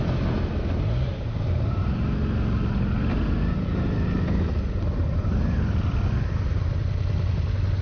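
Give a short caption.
Motorcycle engine running at low speed on rough off-road ground, its pitch dipping and rising as the throttle opens and closes.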